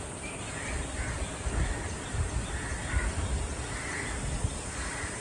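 Crows cawing, faint short calls about once a second, over a steady low background rumble.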